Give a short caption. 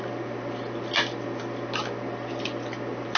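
Hands handling a Blu-ray steelbook case and its paper inserts: a scatter of sharp clicks and light rustles.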